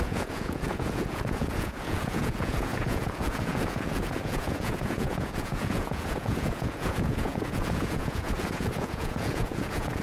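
Hoofbeats of a horse trotting on soft, wet pasture, mixed with wind buffeting the microphone.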